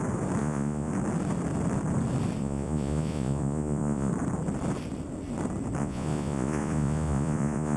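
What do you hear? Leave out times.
Heavy wind buffeting the microphone on an open boat at sea.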